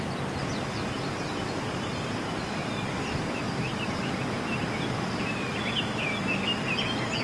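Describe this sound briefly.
Outdoor natural ambience.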